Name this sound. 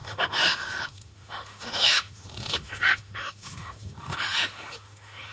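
macaw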